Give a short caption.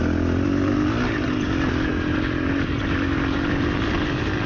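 Yamaha dirt bike engine running under way along a dirt trail, its note holding fairly steady with small rises and dips in pitch, mixed with wind rush on the bike-mounted microphone.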